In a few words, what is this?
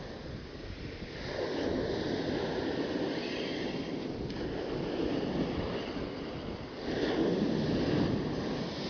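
surf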